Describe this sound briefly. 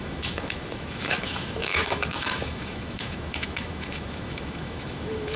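Backing strips being peeled off double-sided score tape on a paper label.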